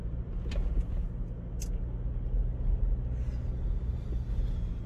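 Steady low rumble of engine and road noise inside a moving car's cabin, with two short clicks in the first two seconds.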